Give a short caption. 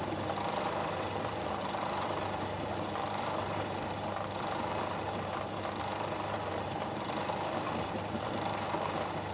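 Myford lathe running at 300 RPM with an end mill in the spindle milling a Dixon quick-change tool holder: a steady motor and belt-drive hum with the cutter chattering lightly against the metal, ending abruptly.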